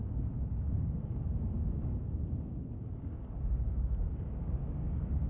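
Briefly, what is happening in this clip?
A steady, deep rumble of water-like noise, an underwater ambience with no clear pitch.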